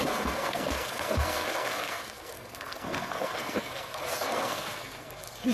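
A person swimming, arm strokes splashing the water. The splashing is heavy at first and drops off about two seconds in, leaving lighter, scattered splashes.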